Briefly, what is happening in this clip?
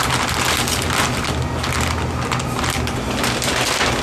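Kitchen work sounds over a steady low hum.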